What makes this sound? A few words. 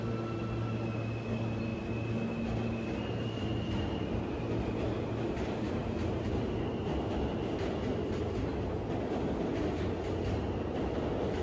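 subway train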